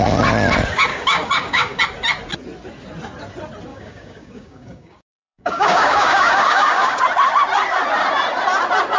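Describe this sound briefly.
People laughing.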